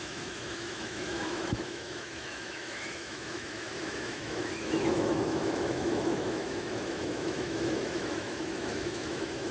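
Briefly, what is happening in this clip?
Heavy rain pouring steadily onto a flooded street.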